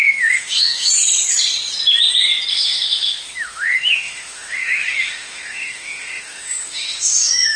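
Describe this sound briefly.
Birds chirping and singing, many short calls overlapping, with a few brief lulls late on.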